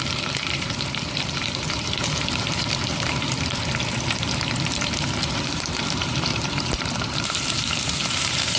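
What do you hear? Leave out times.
Sliced red onions frying in hot oil with mustard seeds in a stainless steel pot.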